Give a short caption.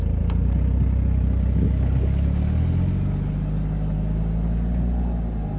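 Off-road 4x4 SUV engine revving under heavy load as it pushes through deep mud ruts.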